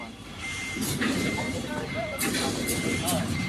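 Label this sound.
reversing alarm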